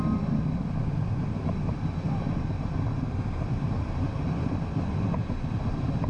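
Cabin noise in a Cessna Citation I jet with Williams FJ44 engines as it rolls along the ground: a steady low rumble of the engines and airflow, heard from inside the cockpit.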